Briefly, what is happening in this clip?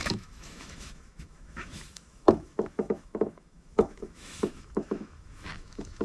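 Scattered light knocks and clicks of fishing gear being handled against a plastic kayak.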